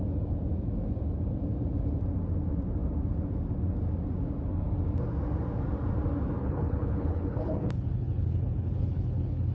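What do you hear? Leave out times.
Road and engine noise inside a moving car's cabin, a steady low rumble. The sound changes abruptly a few times, with a faint click at each change.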